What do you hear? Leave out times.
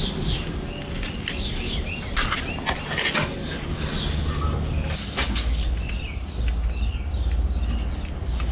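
A few sharp metallic clinks and knocks.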